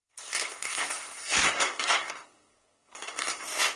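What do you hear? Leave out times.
Newspaper pages rustling and crinkling as they are turned and folded, in two spells.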